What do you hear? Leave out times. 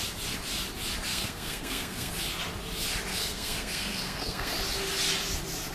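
A blackboard eraser rubbing across a chalkboard in quick back-and-forth strokes, wiping off the chalk writing.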